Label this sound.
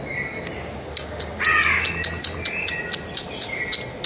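bird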